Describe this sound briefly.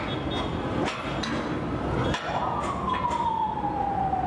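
Busy construction-site noise on a steel segment-erection truss, with sharp metal knocks and clanks repeating throughout.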